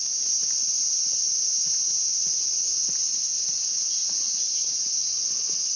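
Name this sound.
insects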